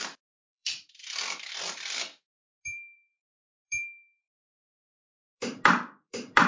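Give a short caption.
Small magnetic balls clicking and clattering against each other as they are snapped into rows by hand, in quick runs of rapid clicks.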